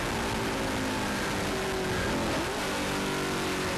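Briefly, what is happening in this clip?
Vintage Mustang race car's V8 engine at racing speed, heard from inside the car.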